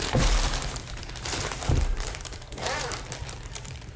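Clear plastic zipper bag crinkling as it is handled, with a couple of sharper crackles, about a third of a second in and again about two seconds in.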